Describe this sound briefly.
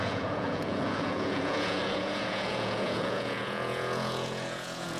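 Several hobby-class race pickup trucks running around a short oval track, their engines overlapping in a steady, loud mix of pitches.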